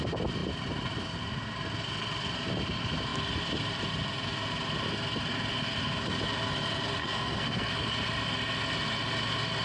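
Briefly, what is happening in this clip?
Hysoon 380 mini loader's engine and front-mounted mulching mower deck running as it cuts tall grass.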